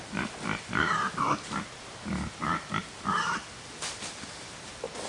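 Pigs grunting in a quick run of short grunts for about four seconds, then only a few faint ones.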